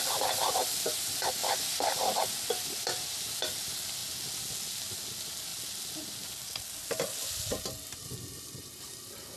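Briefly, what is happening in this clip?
Onion-tomato masala sizzling in hot oil in a metal kadai while a metal spatula stirs it, scraping and clicking against the pan.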